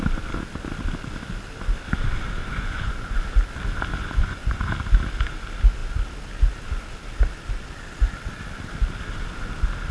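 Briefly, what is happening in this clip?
Handling noise from a chest-mounted GoPro Hero3 as the wearer walks and leans: irregular low thumps and rubbing from body and clothing against the camera, over a faint steady high hum.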